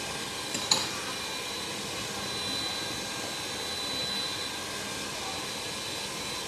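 Electric stand mixer running steadily, its beaters whisking eggs and sugar in a glass bowl until thick and pale, with a short click about half a second in.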